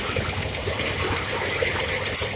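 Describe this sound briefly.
Balloons being blown up by mouth: breathy air noise throughout.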